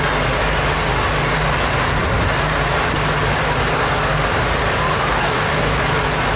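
Cricket chirping steadily, a run of short, evenly spaced chirps about two or three a second, over a steady low hiss.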